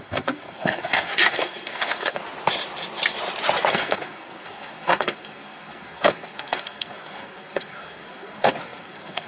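Cardboard box being opened by hand: irregular rips, crinkles and sharp knocks of packaging, the loudest right at the start.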